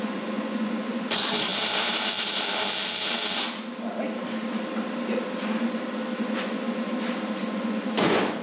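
MIG welder laying a tack weld on a steel roll-cage tube: a loud, steady arc crackle lasting about two seconds, starting about a second in. A short loud whoosh near the end, over a steady shop hum.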